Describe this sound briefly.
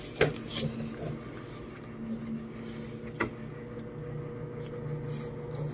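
Rubbing and handling noise of hands working on a newborn puppy on a towel, with a few sharp clicks from small scissors, over a faint steady hum.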